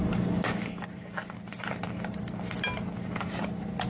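Cap of a plastic squeeze bottle of salad dressing being worked open by hand: a few separate sharp clicks, the loudest under a second in, and a short squeak near the end, over a low steady hum.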